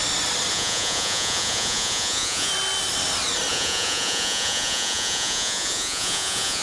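Cordless DeWalt drill turning a 3.5-inch carbide-tipped hole saw through a wooden 4x6, the motor whining steadily as the saw plows through the wood. Twice the pitch sags briefly under load and climbs back.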